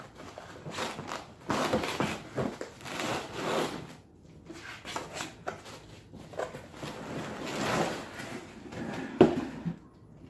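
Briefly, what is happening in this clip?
Cardboard shipping box being opened and handled while plastic wrapping rustles and crinkles around a folded lounge chair being unpacked, with a few knocks.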